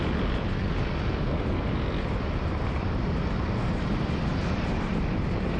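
Steady rush of wind buffeting the microphone over a motorcycle engine running at road speed.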